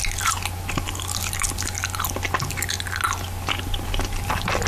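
Chewing gum close to the microphone: soft, irregular wet smacks and clicks of the mouth, over a faint steady low hum.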